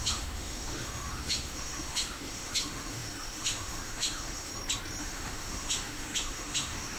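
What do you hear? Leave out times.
Forest ambience.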